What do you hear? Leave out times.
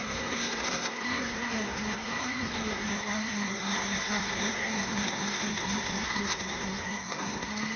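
Black & Decker countertop blender with a glass jar running, churning frozen yogurt and rum into a drink.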